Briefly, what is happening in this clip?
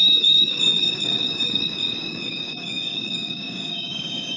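GO Transit bilevel passenger coaches rolling past the platform, with a loud high-pitched metal squeal of several wavering tones over a low rolling rumble.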